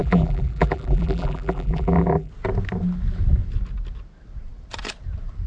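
Bicycle rolling slowly over a rough sandy forest track, with rattles, clicks and knocks from the bike and the camera mount over a low rumble. It quietens about four seconds in, and a single sharp click comes about five seconds in.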